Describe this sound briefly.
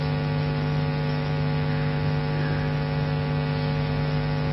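Steady electrical hum from the microphone and sound system, a low drone with a few fixed higher tones above it, unchanging throughout.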